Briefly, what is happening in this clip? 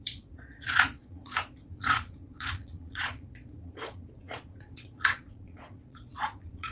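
Close-up crunching and chewing of raw yardlong beans (Thai long beans).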